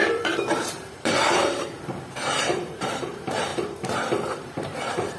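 Long metal spoon scraping and stirring a thick rice-flour, jaggery and coconut-milk halwa batter around a metal pot, in irregular strokes with a sharper knock against the pot a little under one and a half seconds in. The batter is thickening and is stirred without stopping so it doesn't catch on the bottom.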